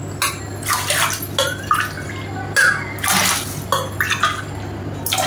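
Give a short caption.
Water poured cupful after cupful from a small steel tumbler into an aluminium pressure cooker, splashing as each cup goes in, with a few sharp knocks of the metal vessels.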